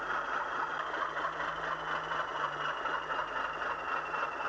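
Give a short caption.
Class 37/9 Mirrlees diesel engine sound from a model locomotive's DCC sound decoder, played through a small speaker: the engine runs steadily at standstill.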